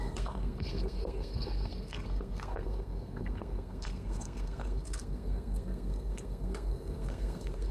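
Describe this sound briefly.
A person chewing and eating khanom jeen (Thai rice noodles) in coconut chicken curry with chicken feet and blood cubes: chewing and wet mouth smacks with many scattered sharp clicks.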